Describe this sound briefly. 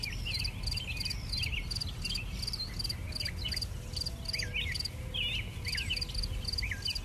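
Forest ambience.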